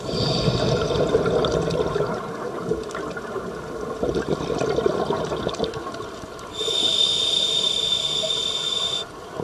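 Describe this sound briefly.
Scuba diver breathing through a regulator, heard underwater: four hissing inhalations through the demand valve, each with a steady high whistle, alternating with the longer bubbling rush of exhaled air.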